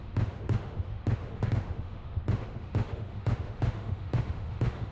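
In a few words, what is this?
fireworks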